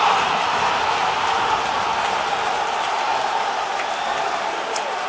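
Ice hockey arena crowd cheering after a goal, a steady wash of many voices that slowly dies down.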